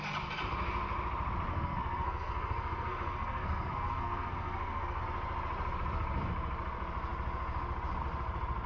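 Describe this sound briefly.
Honda CG Fan 150 motorcycle on the move, its single-cylinder engine running steadily under continuous road and wind noise.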